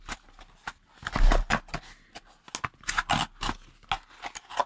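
Small cardboard retail box being opened by hand: irregular scrapes, rustles and taps of the flaps and packaging, loudest about one and a half seconds in and again past three seconds.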